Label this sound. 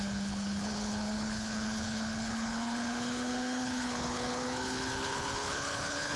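motorcycle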